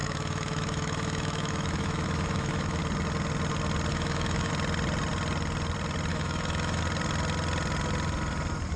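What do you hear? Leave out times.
A 1937 Matchless Model X side-valve V-twin motorcycle engine running on the road, its note rising and falling.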